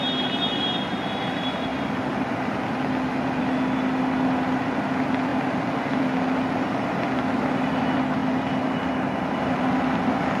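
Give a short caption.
WAP-7 electric locomotive approaching with its express train, its running noise growing steadily louder as it nears.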